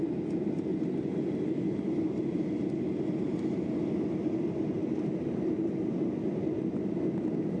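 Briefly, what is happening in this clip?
Steady cabin noise of a Boeing 737-800 in its climb after takeoff: the twin CFM56-7B jet engines running and air rushing past the fuselage, heard from a window seat inside the cabin, with a faint steady high whine.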